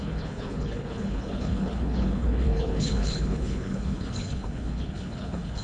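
Small birds chirping in short, repeated calls over a low traffic rumble, which swells as a car drives past about two to three seconds in.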